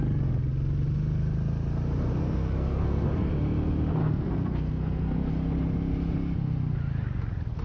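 Royal Enfield Meteor 350's single-cylinder engine running under way, its note holding steady and shifting in pitch a couple of times. It becomes rougher and a little quieter near the end.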